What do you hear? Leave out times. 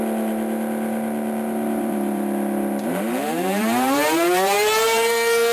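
Federal Signal 500-DH-TT outdoor warning siren winding down with its pitch falling slowly.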